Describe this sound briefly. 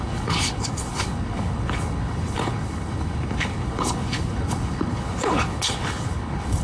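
A series of irregular sharp knocks and clicks over a steady low background.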